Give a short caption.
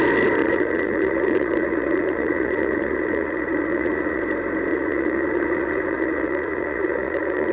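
Honda CL175's small four-stroke parallel-twin engine running under way.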